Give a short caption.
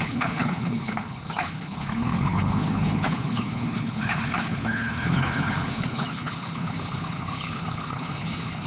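JCB 3DX backhoe loader's diesel engine running hard and steadily.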